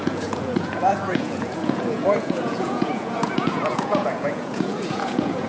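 Footsteps of players walking on a paved outdoor court, a string of light knocks a fraction of a second apart, with faint voices in the background.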